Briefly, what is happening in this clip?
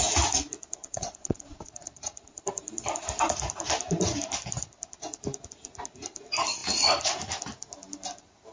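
A long-haired dog shifting about on a hardwood floor: scattered light ticks of its claws, with a few short breathy bursts of panting.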